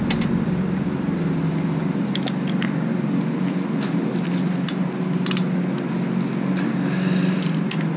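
Scattered sharp clicks and taps of hand tools as an 8 mm socket is fitted to the oil filter cover bolts, over a steady low hum.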